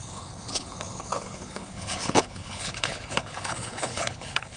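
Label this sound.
knocks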